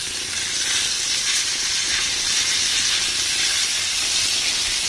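Flour-dredged long rough dab (flatfish) pieces frying in freshly added oil in a hot pan, giving a steady, even sizzle.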